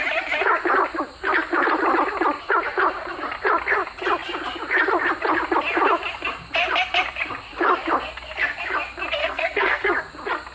In the park, Frog sound, Ecological pool
Zoom H2n MS+XY